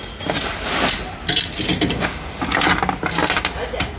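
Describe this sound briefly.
Steel weeder blades being handled and fitted onto the rotor flange, clanking and clinking against the flange and bolts: a string of sharp metal knocks.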